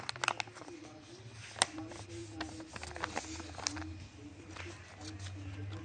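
A sheet of paper being handled, crinkling and rustling in a string of sharp clicks, over a low steady hum.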